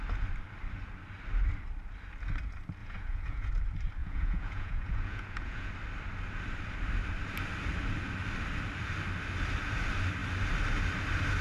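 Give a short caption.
A downhill mountain bike ridden fast: wind buffets the helmet-camera microphone, the tyres rumble and hiss over dirt and loose gravel, and the bike gives a few sharp clicks and rattles.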